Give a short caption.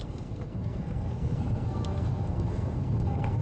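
Golf cart driving over stone paving.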